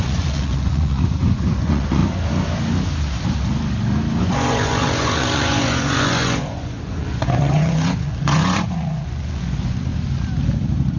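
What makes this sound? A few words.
ATV engine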